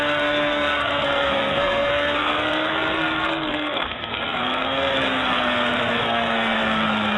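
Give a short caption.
Superbike engine heard onboard at race pace, its pitch climbing and dropping again and again as the rider accelerates, shifts and slows for corners, over a constant rush of wind noise.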